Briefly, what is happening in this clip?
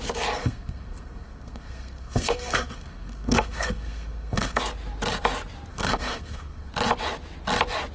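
Kitchen knife slicing an onion on a wooden cutting board.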